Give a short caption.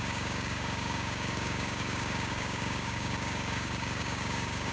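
Forest Master FM6DD-MUL petrol wood chipper-shredder running steadily on its 6.5 hp four-stroke engine.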